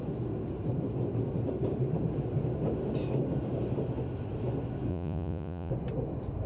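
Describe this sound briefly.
Running noise inside the cabin of an Odakyu limited express train at speed: a steady low rumble of wheels on rail, with a faint high steady whine over it.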